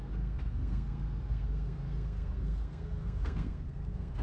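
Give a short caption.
A diesel engine running steadily at idle, a low even drone, with a few short sharp clicks.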